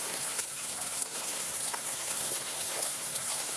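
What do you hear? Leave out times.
Shallow stream running with a steady rush of water, with the splashing of steps wading through it.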